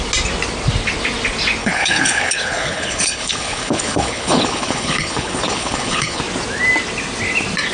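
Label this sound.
cutlery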